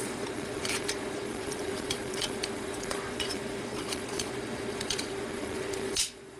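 Light clicks and taps of a steel single-board-computer case being handled as an ODROID-C2 board is lined up inside it and the top housing fitted on, with one sharp metal click near the end.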